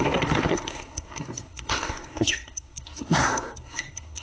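Rusty longboard truck nuts and bolts squeaking and clicking as they are turned with a skate T-tool, with a short squeak falling in pitch a little after two seconds in and a few brief squeaks near the end.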